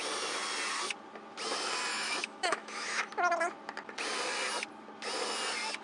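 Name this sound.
cordless drill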